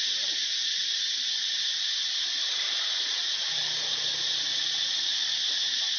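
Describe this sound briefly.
Steady, loud, high-pitched drone of an insect chorus that holds unchanged throughout.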